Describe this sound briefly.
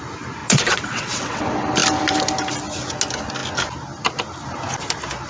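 Hoses and their clips being worked off a car engine's intake by hand: scattered plastic and metal clicks and knocks.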